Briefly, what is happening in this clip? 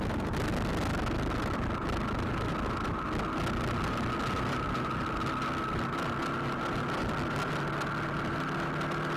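A vehicle's engine running under way while wind rushes over the microphone, the engine note stepping up and down in pitch as the speed changes, with a steady high whine throughout.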